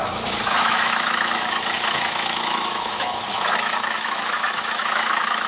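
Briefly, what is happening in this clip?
BSR-HX400C wood chipper running and chipping logs fed in on its conveyor: a loud, continuous mechanical grinding that swells in several louder stretches as wood passes through the drum.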